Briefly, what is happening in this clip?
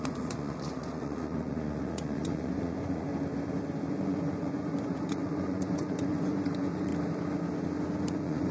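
Iveco truck engine running steadily with road and tyre noise, heard from inside the cab.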